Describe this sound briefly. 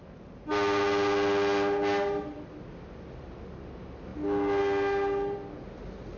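A DA class diesel-electric locomotive sounds two horn blasts.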